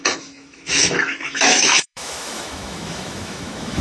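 Clattering, splashing bursts in a small tiled shower with a faint steady hum under them. Then, after a sudden cut about halfway through, a steady rush of wind and surf.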